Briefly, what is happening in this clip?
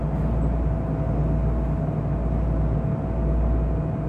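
Keisei 3500 series electric commuter train heard from inside the car: a steady hum with a constant whine over a low, pulsing rumble. The pitch does not change.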